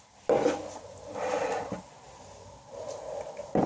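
Aluminium drink can and glass set down on a tabletop: two sharp knocks about three seconds apart, with a faint rubbing sound between them.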